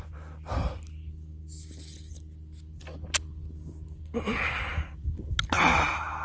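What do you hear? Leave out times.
A man gasping, groaning and breathing hard in short loud bursts, several sliding down in pitch, over a steady low hum.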